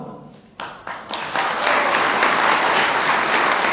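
Audience applauding: a few scattered claps about a second in, quickly building into steady applause.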